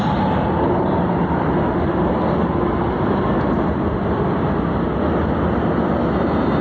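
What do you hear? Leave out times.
São Paulo Metro trains in the station: a steady, even rumble.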